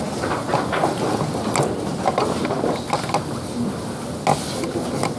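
A quiet standing crowd with a low background murmur, broken by scattered sharp clicks and taps at irregular intervals.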